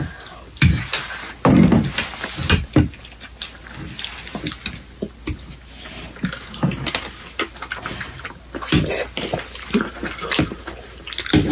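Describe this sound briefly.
Chewing of spaghetti, with metal forks and spoons clicking and scraping against plastic bowls at irregular intervals.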